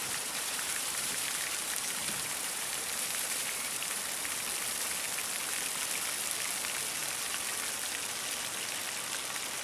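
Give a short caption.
Fountain water splashing steadily.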